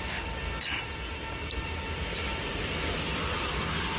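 Steady low rumble of a train in the railway yard, with a few light knocks in the first couple of seconds.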